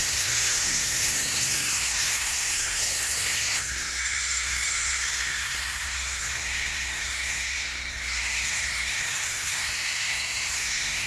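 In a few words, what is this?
steamer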